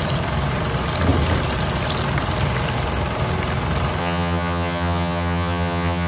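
Hot oil sizzling and bubbling steadily in a frying pan after deep-frying battered chicken, with a steady low hum underneath.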